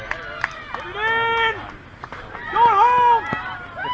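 Voices on a softball field giving two long shouted calls, one about a second in and a louder one around three seconds, each held on a steady pitch, while a batter runs out a hit. A few sharp clicks sound in the first second.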